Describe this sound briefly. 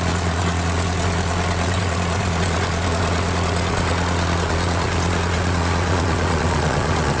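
Van's RV-6A's Lycoming four-cylinder engine and propeller on a hot start.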